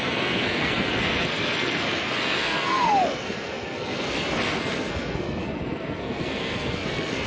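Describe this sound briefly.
Small waves washing in and breaking on a sandy shore in a steady, swelling hiss, with wind on the microphone.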